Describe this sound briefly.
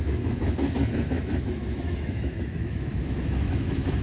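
Double-stack intermodal well cars of a Norfolk Southern freight train rolling past.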